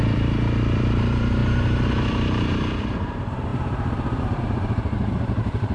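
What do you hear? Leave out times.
ATV engines running as the quads are ridden along a leaf-covered dirt trail, the engine note rising and falling with the throttle.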